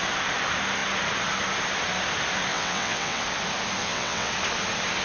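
Steady rushing roar of Bomburu Ella waterfall, white water pouring over rocks.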